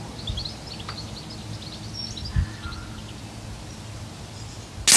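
Full-power (FAC) PCP air rifle, fitted with a silencer, firing one shot near the end: a single sharp report that dies away quickly. Birds chirp faintly throughout, and there is a soft low knock about halfway.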